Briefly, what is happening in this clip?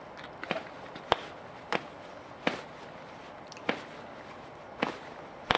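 Propeller of a P.A.W. 2.49 cc model diesel engine being flicked over by hand again and again, each flick a sharp snap.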